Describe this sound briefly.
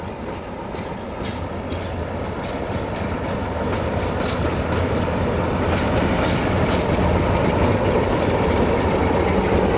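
Electroputere ND2 (060-DA) diesel-electric locomotive with a Sulzer engine running light past.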